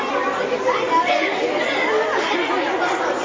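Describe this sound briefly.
A group of children chattering at once, many voices overlapping with no single voice standing out.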